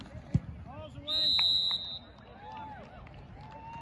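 A football kicked for an extra point: a single sharp thump of the foot on the ball about half a second in, followed about a second later by a steady, shrill whistle blast lasting under a second, with crowd voices around it.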